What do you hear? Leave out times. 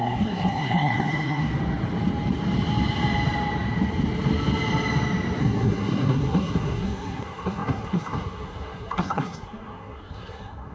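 Class 375 Electrostar electric multiple unit gathering speed past the platform, its traction motors whining in a slowly rising pitch over rolling wheel noise.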